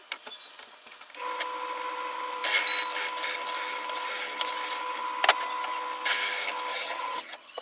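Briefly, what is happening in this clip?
Wooden pieces knocking together as they are handled.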